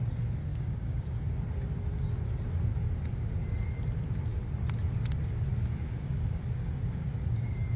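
Steady low rumble of outdoor background noise, with a few faint clicks about halfway through.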